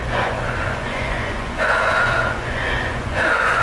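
A woman breathing hard from exertion: faint, heavy breaths, the louder ones about two seconds in and near the end.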